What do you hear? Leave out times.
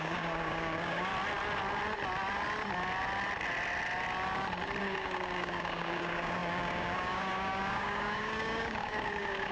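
Modena KZ 125 two-stroke shifter kart engine at racing speed. Its pitch climbs in runs of short rising steps as it goes up through the gears.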